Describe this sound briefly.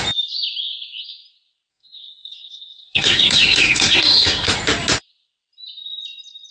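Birds chirping in short repeated calls.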